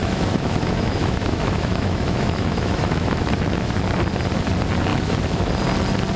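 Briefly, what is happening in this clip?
Multirotor drone's motors and propellers buzzing steadily in flight, with wind noise on the microphone.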